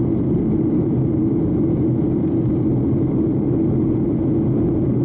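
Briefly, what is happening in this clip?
Steady engine and airflow noise inside a jet airliner's cabin during the climb-out after take-off, with a strong, even low hum.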